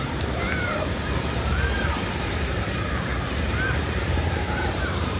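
Birds calling now and then, about five short calls that rise and fall in pitch, over a steady low rumble.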